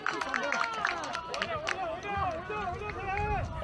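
Several voices calling and shouting across a football pitch, fainter than the commentary, with a few short sharp clicks among them.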